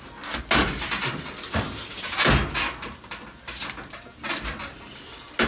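Sharp knocks and clatters from handling a pulled-out clothes dryer and its heavy power cord against the sheet-metal cabinet. There are about five knocks, the loudest less than a second in, with light scraping between them.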